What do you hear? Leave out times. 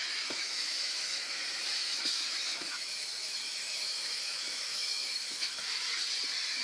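Steady loud rushing hiss of automatic car wash equipment, heard from inside the car's cabin, with a few faint ticks.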